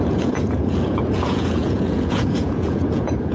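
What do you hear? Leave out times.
Glassware in a cloth tote bag clinking as the bag is handled and opened: scattered light knocks and clinks.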